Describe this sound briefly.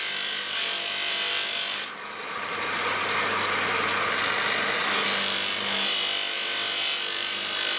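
Steel knife blade being ground on a motor-driven abrasive wheel: a continuous harsh grinding noise.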